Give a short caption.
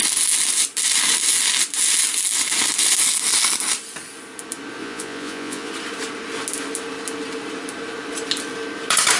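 A 7018 stick-welding electrode at 130 amps is scratched and tapped on steel to strike an arc, giving a run of sharp clicks.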